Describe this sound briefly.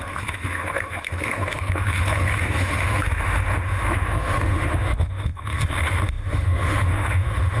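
Seawater rushing and splashing over a board-mounted GoPro housing as a surfer paddles into a wave, pops up and rides it, with a steady low rumble of water buffeting the camera and crackling spray throughout.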